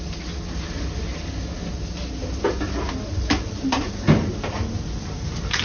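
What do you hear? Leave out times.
Food-stall kitchen clatter: scattered clicks and knocks of utensils and bottles against steel trays and a grill plate as a fish wrap is assembled, over a steady low hum.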